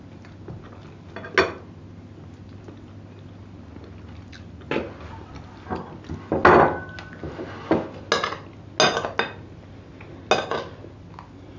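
Metal spoons clinking and scraping against a metal serving pan and ceramic plates as pilaf is dished out: about eight separate clinks, the loudest about six and a half seconds in with a short ring.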